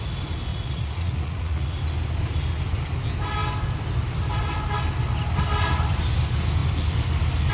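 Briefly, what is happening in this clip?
Broad-gauge diesel-electric locomotive of the Benapole Commuter approaching, its engine a low rumble that slowly grows louder, with several horn blasts, some in short quick toots.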